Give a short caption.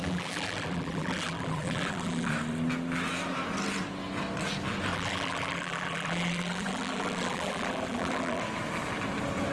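8.1-litre (496 ci) Pontiac V8 of a 1971 Pontiac Trans-Am race car at racing speed, its pitch rising and falling again and again as it accelerates and shifts.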